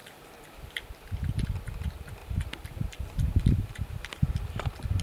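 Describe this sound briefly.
European badger munching at a feeding tray.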